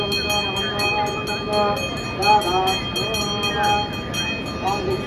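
A man's voice chanting in short phrases over a steady high-pitched ringing tone.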